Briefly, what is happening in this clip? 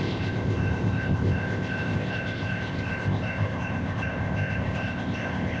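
A long double-stack intermodal container train rolling past, with a steady rumble and clatter of its wheels on the rails.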